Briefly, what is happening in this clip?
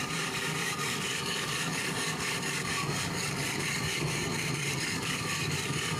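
Gas brazing torch flame hissing steadily as it heats a copper refrigerant tube joint on a refrigerator compressor's stub for brazing.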